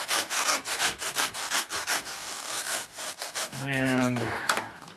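Serrated knife sawing through hardened expanding foam in quick back-and-forth strokes, about five a second, which die away about three seconds in. A sharp click comes near the end.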